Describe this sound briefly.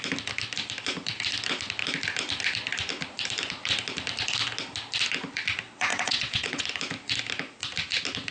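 Fast touch-typing on mechanical keyboards, a Zoom TKL among them.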